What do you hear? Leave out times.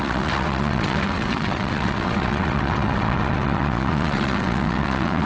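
Compact tractor's diesel engine running steadily under load while its rear brush hog (rotary cutter) mows grass and brush.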